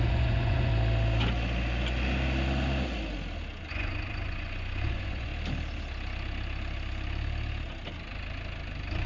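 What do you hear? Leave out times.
JCB 3DX backhoe loader's diesel engine running as the machine drives and works its arm.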